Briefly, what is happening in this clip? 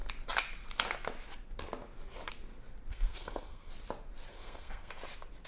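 Paper envelope being opened by hand: irregular rustling and crinkling of the paper as the flap is pulled open.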